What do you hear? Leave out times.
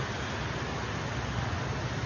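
Road traffic heard while driving through city streets.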